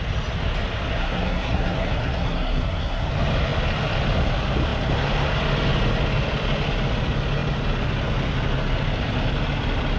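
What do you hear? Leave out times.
Heavy diesel truck engine running with a steady low rumble.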